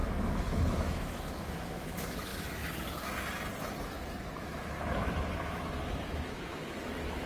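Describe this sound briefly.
Road traffic on a highway, vehicles passing one after another over a steady low rumble.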